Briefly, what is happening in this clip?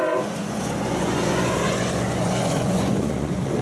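Heavy diesel truck engine, a Cummins in a cab-over log truck, pulling steadily on the highway with a strong low hum of harmonics.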